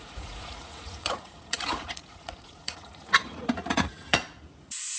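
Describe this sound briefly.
Mutton curry frying in hot oil in a pressure cooker pot.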